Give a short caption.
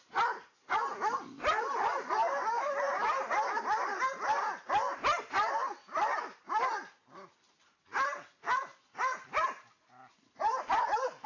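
Dogs barking and yelping frantically, almost without pause, as they bay at a jaguar they are fighting.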